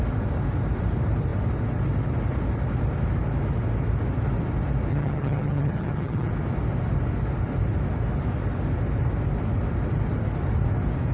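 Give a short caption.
Steady road noise heard inside a car cruising at highway speed: a constant low rumble of tyres and engine with no change in pace.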